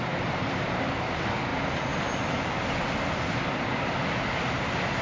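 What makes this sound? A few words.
freight train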